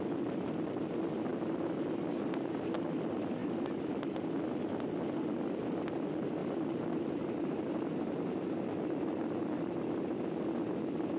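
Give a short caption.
Steady jet engine noise inside the cabin of a Boeing 737-800 moving on the ground, its CFM56 engines at low, even thrust with no spool-up.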